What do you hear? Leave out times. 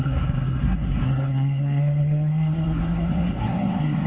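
Caterham R300 four-cylinder engine at full throttle on track with an un-silenced exhaust, heard from on board. Its note falls and rises again and again as the car accelerates, lifts and brakes through the corners.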